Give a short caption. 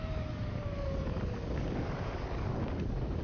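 Wind buffeting the microphone of a moving motorcycle, with the engine and road noise running underneath.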